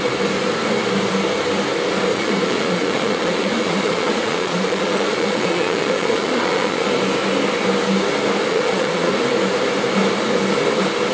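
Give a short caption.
Steady whirring hum of an electric motor-driven appliance running without change.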